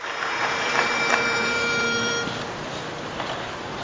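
A faint chord of several steady held tones lasting about two seconds and then cutting off, followed by faint room noise.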